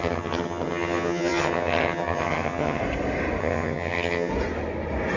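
Radio-controlled drift cars running on the track just after the start of a heat: a steady scrubbing whir, with a few short high whines rising and falling.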